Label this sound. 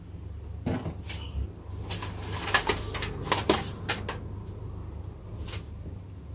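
handling noise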